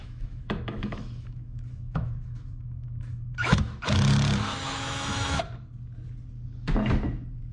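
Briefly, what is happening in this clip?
Cordless drill-driver with a Phillips bit backing out the screws of a dishwasher's bottom kick plate.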